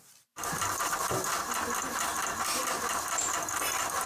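A small machine running with a fast, even clatter, starting about half a second in.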